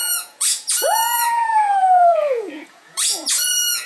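Squeaky toy squeaked twice, then a poodle's long howl that rises, holds and slides down in pitch. Two more squeaks follow, and a second howl begins near the end.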